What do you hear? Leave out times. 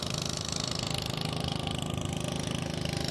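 Wheel Horse garden tractor engine running steadily under load while pulling a plow through the soil.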